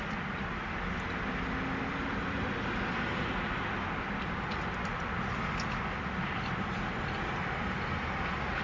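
Steady low rumble and hiss of a car's interior, with a couple of faint clicks.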